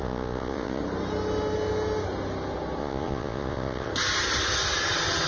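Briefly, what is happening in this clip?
2002 Cat EP18K battery-electric forklift working its mast and driving, with a steady electric motor hum and whine that holds several low tones.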